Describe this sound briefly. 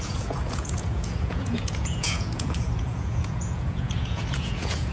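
Wind rumbling on the microphone, a steady low roar.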